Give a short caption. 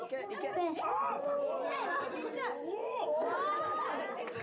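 Excited chatter of several young girls talking and calling out over one another, amplified through stage microphones.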